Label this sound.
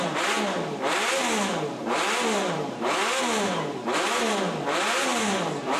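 motorcycle engine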